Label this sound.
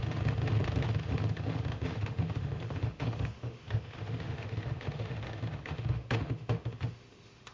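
stick blender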